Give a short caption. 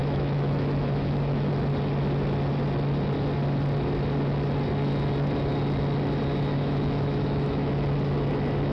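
Airliner turbofan jet engine at takeoff power, heard from inside the cabin: a loud, steady drone with a strong low hum and fainter higher tones throughout the takeoff roll and climb-out.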